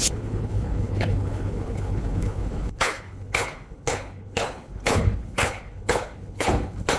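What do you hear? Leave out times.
Wood being worked by hand for a new hammer handle.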